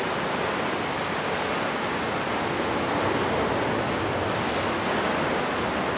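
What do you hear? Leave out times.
A few sharp knocks of the ladle and eggshell against an iron kadai as an egg is broken into mushroom soup.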